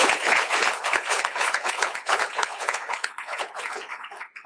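Audience applauding, the clapping thinning out and fading away near the end.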